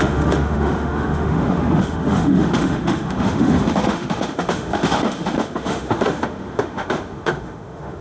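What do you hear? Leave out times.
Tatra T3SUCS tram passing close by: a low steady motor hum as it comes up.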